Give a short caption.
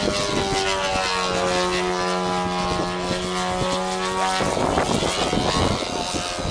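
Engine and propeller of a large-scale radio-controlled Christen Eagle biplane running at a steady throttle as it flies aerobatics.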